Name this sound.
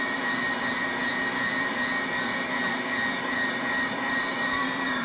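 meat grinder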